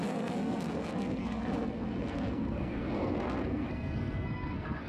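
Mitsubishi F-2 fighter's single General Electric F110 turbofan heard in a flying display: loud, steady jet rumble. The higher hiss thins out after about two seconds while the low rumble carries on.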